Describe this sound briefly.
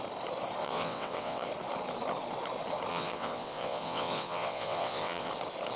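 Battery-powered Plarail toy train running along plastic track, heard up close from on board: a steady rattling clatter of its wheels and gearbox, full of small clicks.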